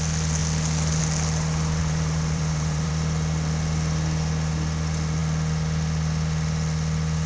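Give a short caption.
A heavy engine idling steadily: a deep, even hum that holds at one pitch and level.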